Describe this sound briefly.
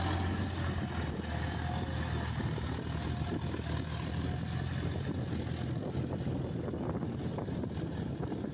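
John Deere 5042D tractor's three-cylinder diesel engine running steadily as it works through a flooded paddy field on cage wheels.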